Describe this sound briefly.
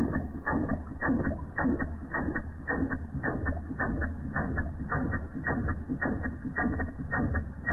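Replica Ernst Plank tripod toy steam engine running steadily under steam, its small oscillating brass cylinder and flywheel making a fast, even clicking beat.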